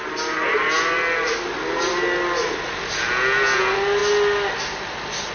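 Dairy cows mooing, several overlapping calls, with two louder rising-and-falling moos about a second and a half and three and a half seconds in. Behind them is a steady hissing pulse about twice a second.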